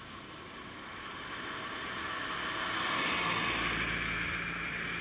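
A vehicle passing by: road and engine noise swells over a few seconds, peaks with a low hum past the middle, then fades away.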